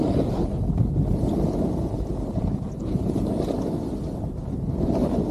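Wind rushing over the microphone of a camera carried by a downhill skier, mixed with the hiss of skis on snow. The noise swells and eases every second or two.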